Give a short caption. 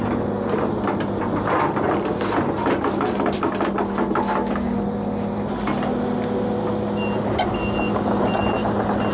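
Case CX130C crawler excavator's diesel engine running steadily under load as the bucket digs and scrapes stony soil.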